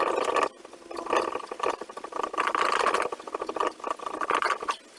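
Polishing cloth rubbed back and forth over the gloss finish on the back of a semi-hollow electric guitar, faint squeaky rubbing in four short bursts with pauses between.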